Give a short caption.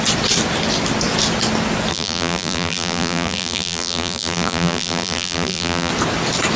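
Scattered faint clicks and soft taps from kittens playing with their toys, over a low steady hum.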